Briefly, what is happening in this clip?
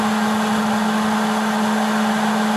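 Electric welder running: a steady buzzing hum over an even hiss.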